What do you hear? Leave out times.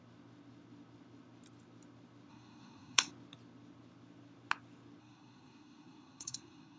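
Computer keys tapped in scattered single strokes and short runs, mixed with mouse clicks, over a steady low hum.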